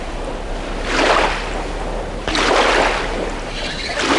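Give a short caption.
A motorboat engine hums steadily.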